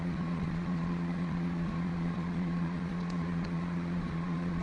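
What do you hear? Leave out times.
A steady low hum with a faint higher tone above it, unchanging throughout, like a running machine or fan.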